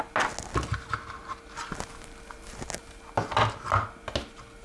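Hands handling ribbon and a paper lantern on a craft mat: scattered small knocks, clicks and paper-and-ribbon rustles, busiest near the start and again about three and a half seconds in, over a faint steady hum.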